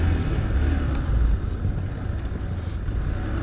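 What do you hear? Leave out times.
Motorcycle engine running at low speed as the bike rides a rough, snowy and muddy trail, a steady low rumble.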